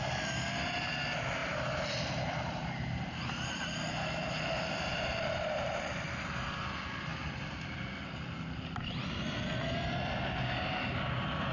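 Brushless electric motors of two racing RC cars, a 1/14 Team Associated Reflex 14B buggy and a 1/10 Redcat Blackout XTE Pro monster truck, whining as they drive, the pitch rising and falling with the throttle in swells, over a steady low rumble. A single sharp click about nine seconds in.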